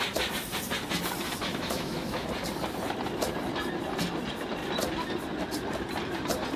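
Small 1906 Munich-built narrow-gauge 0-4-0 steam locomotive running along the track with its carriages, wheels clicking irregularly over the rails and steam hissing from near the wheels.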